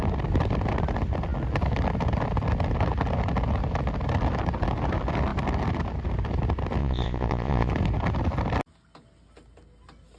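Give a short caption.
Steady rush of wind buffeting a phone microphone over the road noise of a moving vehicle, heavy in the low end.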